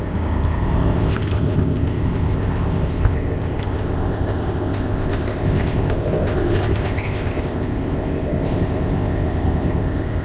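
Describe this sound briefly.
Mercedes-Benz Citaro city bus engine running while the bus stands still.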